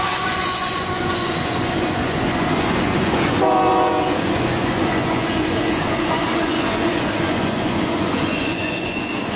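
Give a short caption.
Freight train's cars rolling past: a steady rumble and clatter of steel wheels on rail.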